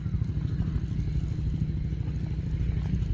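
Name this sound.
engine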